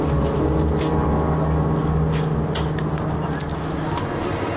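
Low, steady rumble of a running engine, with a few light clicks.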